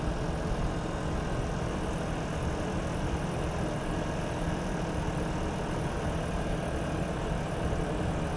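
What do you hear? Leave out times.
BMW i8's air-conditioning compressor running with a steady, rough, abnormal noise. This kind of noise is the early sign of the compressor failing internally.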